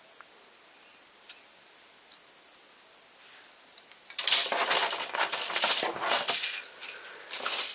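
Plastic model-kit sprues and their plastic packaging being handled. It is quiet with a few faint clicks at first. About four seconds in, loud crinkling and rattling starts and lasts about three seconds.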